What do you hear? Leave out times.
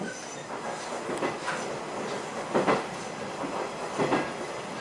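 Diesel railcar running along jointed track, heard inside the cabin: a steady rolling rumble.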